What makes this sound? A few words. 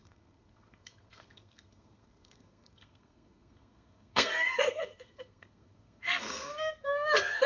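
woman's voice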